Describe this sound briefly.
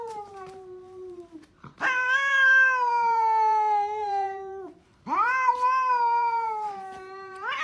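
Domestic cat giving a short meow.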